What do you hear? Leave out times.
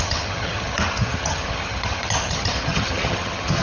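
Computer mouse and keyboard clicks while operating 3D software.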